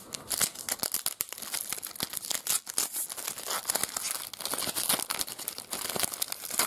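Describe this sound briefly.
Foil trading-card pack wrapper (Artbox FilmCardz) crinkling and tearing as it is ripped open by hand.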